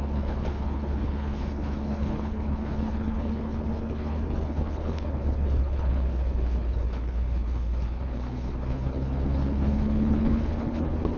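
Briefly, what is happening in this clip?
Motorcycle engine running at road speed under a steady rush of riding wind.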